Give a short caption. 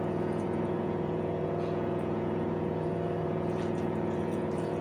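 Steady mechanical hum made of several held tones, with three short, light clicks spread through it, as of a spoon knocking while stuffing is pushed into a whole raw chicken.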